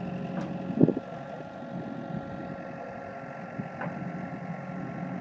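Compact track loader's engine idling with a steady hum; a single loud thump sounds about a second in.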